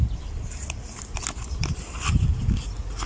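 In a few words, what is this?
rustling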